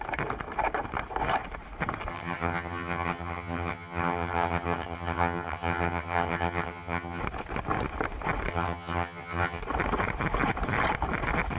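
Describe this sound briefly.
Continuous rumbling, rattling handling noise from an action camera strapped to a walking Siberian husky: the mount jostling and scraping with each movement, mixed with wind on the microphone.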